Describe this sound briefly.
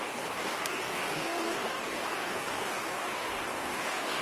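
Fast-flowing river rapids rushing over rocks: a steady noise of running water.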